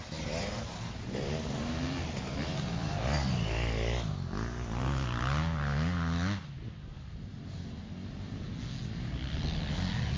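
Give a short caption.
Off-road racing motorcycles revving hard on a dirt track, engine pitch rising and falling with throttle and gear changes.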